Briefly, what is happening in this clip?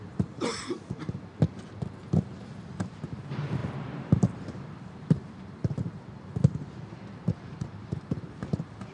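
Footballs being kicked and passed in a training drill.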